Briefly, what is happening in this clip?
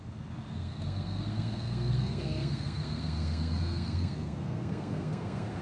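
Road traffic noise.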